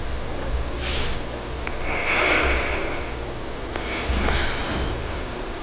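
A small kitten making short breathy sounds close to the microphone, three of them a second or two apart, one with a thin high squeak in it.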